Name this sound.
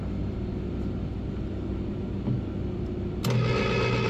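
milling machine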